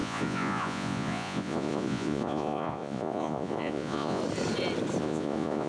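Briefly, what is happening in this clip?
Wind buffeting the microphone over the steady running of a dinghy's outboard motor and rushing water as the boat crosses choppy water, with a few faint snatches of voice.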